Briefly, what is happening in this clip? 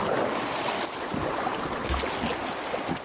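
Kayak paddling on a creek: the paddle blades dip and splash in repeated strokes while water washes against the hull, with wind buffeting the microphone.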